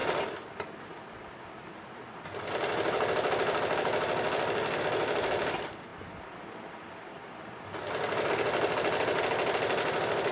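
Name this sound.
sewing machine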